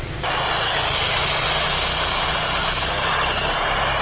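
Motorcycle engine running steadily under way, a low rumble, joined about half a second in by a steady hiss.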